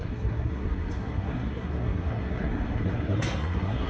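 Deep, steady low rumble in the wake of a massive explosion, picked up by a phone's microphone, with one short sharp click about three and a half seconds in.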